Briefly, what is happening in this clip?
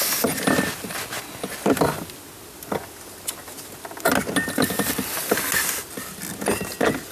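Irregular clicks, taps and rustles of a plastic blower motor resistor and the surrounding plastic HVAC housing being handled and seated by hand, with a few louder knocks spread through.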